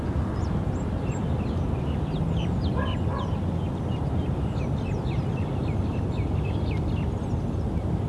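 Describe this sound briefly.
Outdoor ambience of a quiet suburban park.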